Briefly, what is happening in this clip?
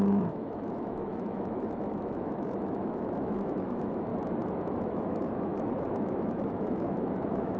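Large arena crowd cheering, a steady roar that slowly grows louder.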